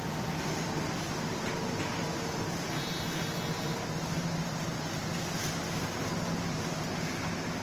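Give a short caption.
MAN Lion's Classic city bus heard from inside the passenger cabin while driving: its MAN E2876 CNG engine runs with a steady low drone, and the ZF Ecomat 6HP504C automatic gearbox adds a thin whine that drifts slowly in pitch as the speed changes.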